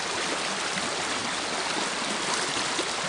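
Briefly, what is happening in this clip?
Steady hiss of a lampworking bench torch flame.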